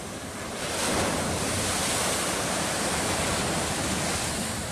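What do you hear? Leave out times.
Sea surf breaking against shoreline rocks: a continuous rush of waves that swells and ebbs.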